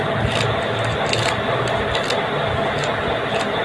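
A kitchen knife cutting finely through a handful of leafy greens held in the hand: faint, irregular crisp snicks, about seven of them, over a low steady hum.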